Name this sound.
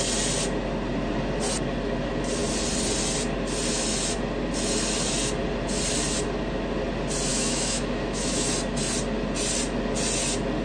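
airbrush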